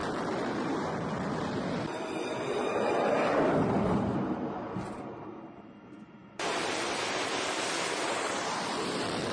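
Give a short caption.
Jet engine noise on a carrier flight deck during catapult launches.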